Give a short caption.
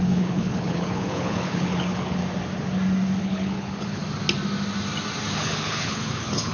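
Steady low motor hum that swells and fades slightly.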